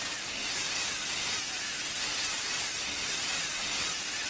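Lego NXT servo motors driving a Lego Technic scissor lift through its plastic gear train: a steady, hissy whirr that runs without a break and stops abruptly just after.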